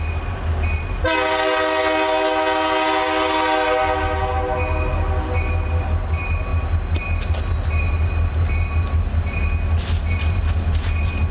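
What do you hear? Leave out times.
Diesel locomotive horn sounding for a grade crossing as the coal train approaches.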